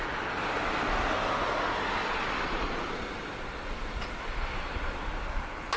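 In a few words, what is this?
turboprop engine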